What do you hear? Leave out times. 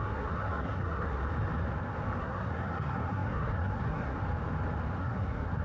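Vehicle driving along a road, heard from on board.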